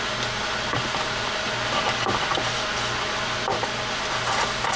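A handful of light, sharp clicks and taps from a Shimano TLD 10 lever drag reel as its side plate is seated on the frame and the spool is turned to mesh the gears, over a steady low hum.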